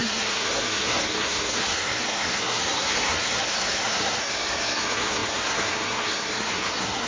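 Water pouring from overhead in a steady cascade and splashing into a pool: an even, continuous rushing noise.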